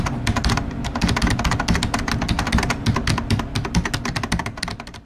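Rapid computer-keyboard typing, about ten key clicks a second, thinning out and fading near the end.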